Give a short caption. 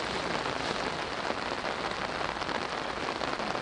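Steady hissing noise.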